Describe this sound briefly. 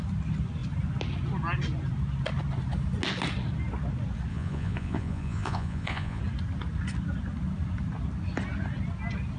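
Baseball pitches popping into catchers' leather mitts.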